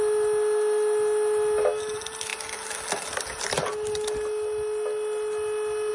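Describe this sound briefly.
DOCMA SF110 vertical log splitter's electric motor and hydraulic pump running with a steady, high hum whose pitch and loudness shift as the ram travels and takes load.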